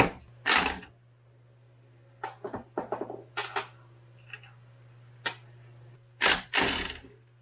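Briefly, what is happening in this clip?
Hand tools and steel engine parts clicking and knocking as the gearbox of a Yamaha YZ250F engine is taken apart: a quick run of about a dozen sharp metal clicks, a few scattered taps.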